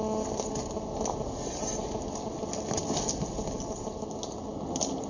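Rustling of leaves and undergrowth with scattered clicks and handling noises, and a brief hiss about one and a half seconds in.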